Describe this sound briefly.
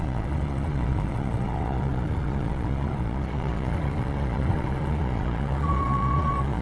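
Cummins L10 inline-six diesel engine of a 1988 International F2574 mixer truck running.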